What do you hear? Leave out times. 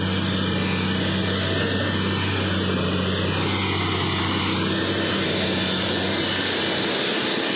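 Track relaying train's engines and machinery running.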